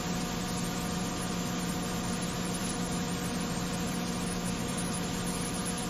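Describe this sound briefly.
A tractor engine running steadily, driving a grain cart's unloading auger, with wheat pouring into a semi trailer. The engine note and the auger stay even throughout.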